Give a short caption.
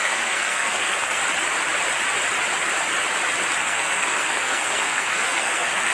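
Steady rushing noise that holds completely even, like flowing water, with no separate knocks or voices standing out.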